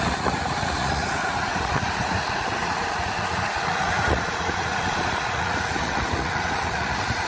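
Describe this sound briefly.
Kubota DC-70 combine harvester running under load as it cuts rice.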